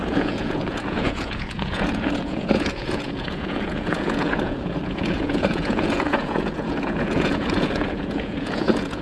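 Mountain bike riding down a rough dirt trail: steady tyre noise on dirt and loose stones, with frequent short knocks and rattles from the bike over the bumps.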